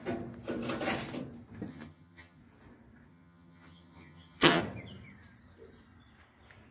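Knocks and shuffling on a caboose's rear platform, with one sharp knock about four and a half seconds in, the loudest sound; birds chirp faintly.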